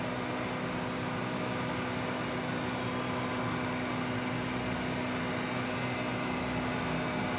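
Steady mechanical hum with a constant low tone over a light hiss.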